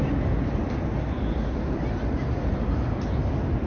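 Steady low rumble of outdoor city street ambience, with no distinct events.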